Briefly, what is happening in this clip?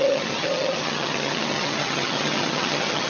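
Steady rushing noise of water pouring down a large waterfall.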